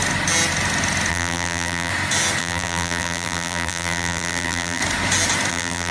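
Automatic paint-dispensing machine running as it fills the markings on watch bezel rings: a steady machine hum with four short bursts of hiss, about one every second and a half.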